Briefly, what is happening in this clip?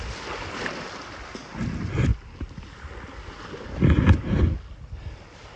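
Wind blowing across the microphone over a steady hiss of surf.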